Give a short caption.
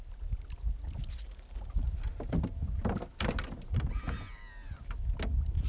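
Water slapping against the hull of a small fishing boat, with irregular knocks and rattles of gear and of the rod and reel as a fish is played on a bent rod.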